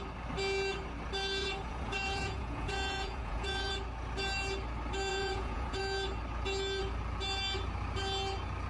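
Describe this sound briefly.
Diesel engine of a JCB 3DX backhoe loader running steadily.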